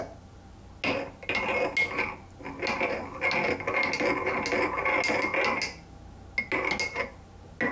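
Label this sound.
spoon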